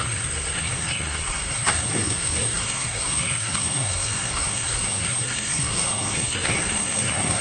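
Outdoor ambience: a steady high-pitched insect drone over a low rumble, with scattered faint bird chirps and one sharp click about two seconds in.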